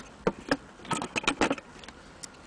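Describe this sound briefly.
Handling noise from metal gramophone parts on a table.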